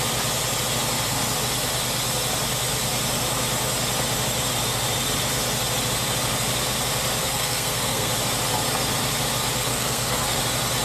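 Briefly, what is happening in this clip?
Gasoline engine of a Timberking B-20 portable bandsaw mill running steadily, with a strong high hiss over it.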